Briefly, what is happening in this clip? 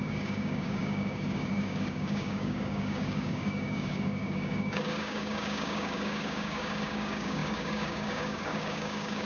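Motor-driven banana-stem chopper running steadily with a hum and a thin high whine.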